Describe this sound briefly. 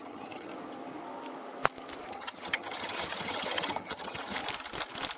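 A hand ratchet clicking rapidly as the nut on the front upper ball joint stud is run down, after a few scattered metal tool clinks.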